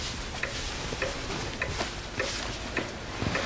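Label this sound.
clock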